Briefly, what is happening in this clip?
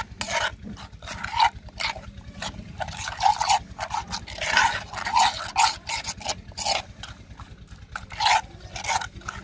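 A spoon stirring and scraping a thick yogurt-and-spice marinade around an earthenware bowl, in quick irregular strokes, over a steady low hum.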